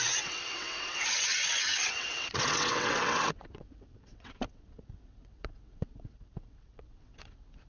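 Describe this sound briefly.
A handheld power saw cuts through timber.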